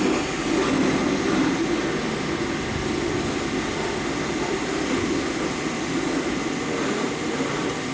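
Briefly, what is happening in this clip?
High-pressure car-wash washer running, its pump motor a steady hum under the hiss of the water jet spraying a vehicle.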